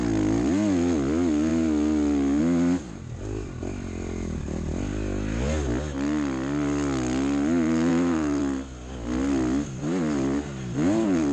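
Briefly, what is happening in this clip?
KTM 450 motocross bike's engine, heard from on board, revving hard with its pitch climbing and falling over and over as the rider works the throttle and gears through the sand, with several brief throttle-offs where it drops back.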